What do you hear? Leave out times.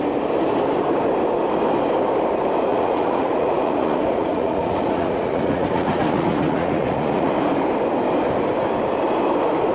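Freight trains passing close at speed: steady rumble and clatter of wagon wheels on the rails.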